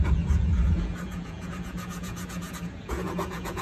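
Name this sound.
surface rubbing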